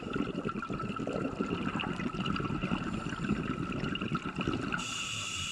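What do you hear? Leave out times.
Scuba diver breathing through a regulator underwater.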